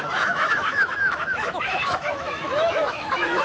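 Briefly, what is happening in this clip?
A crowd of people laughing together, many voices overlapping in contagious laughter.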